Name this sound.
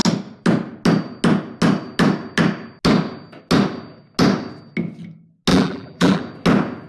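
woodworking tools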